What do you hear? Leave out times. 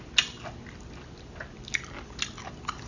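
Close-up eating sounds: a person chewing and crunching rice and side dishes, with many irregular sharp clicks and smacks.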